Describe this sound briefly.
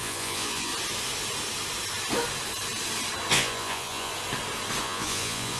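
Numatic Hetty cylinder vacuum cleaner running with a steady hiss and a faint high whine. A small dog barks at it.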